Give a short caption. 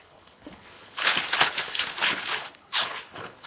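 Handling noise of a polypropylene trolley suitcase: the fabric lining rustling and crinkling under the hands, in irregular bursts with a few sharp knocks against the shell.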